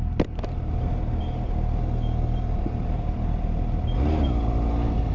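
Kawasaki Z800 inline-four engine running steadily at cruising speed, with two sharp clicks a little under half a second in: the clicking noise the rider hears while riding and puts down to the trailer being towed ahead rather than her own bike.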